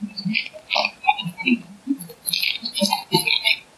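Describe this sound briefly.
Irregular munching and crunching mixed with sharp clicks, coming in quick clusters throughout. The recording is heavily noise-reduced, so each crunch and click stands alone against dead silence.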